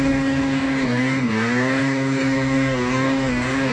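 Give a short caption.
Ski-Doo Freeride 850's two-stroke twin engine running under load in powder snow. Its pitch rises and falls constantly as the throttle is worked.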